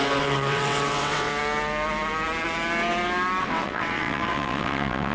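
Classic racing motorcycle accelerating away out of the bend, its engine note rising steadily, with a brief break in the note about three and a half seconds in at a gear change.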